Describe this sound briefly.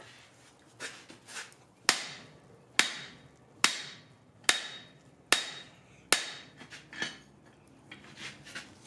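Hand-hammer blows on the top post of a guillotine-style forging tool that clamps a red-hot steel billet. After a few scattered knocks.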